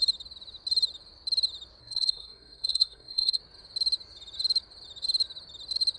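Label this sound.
cricket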